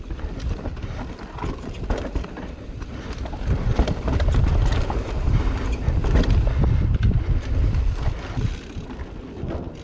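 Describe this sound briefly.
Mountain bike descending a rough downhill trail at speed: tyres on dirt and rock, the bike rattling and clattering over bumps, with wind buffeting the microphone. It comes in louder and quieter stretches.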